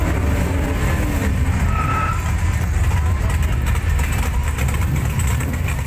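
Modified street cars' engines idling in a loud, steady low rumble as they creep slowly past in a queue.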